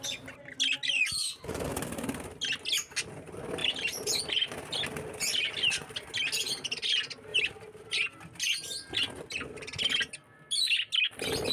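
A flock of budgerigars chattering with many short, high chirps and warbles, with a brief rush of noise about one and a half seconds in.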